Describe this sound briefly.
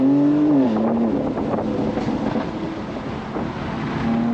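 Inside the cabin of a 750 hp BMW X3 M.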